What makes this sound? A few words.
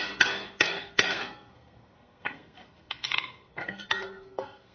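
hammer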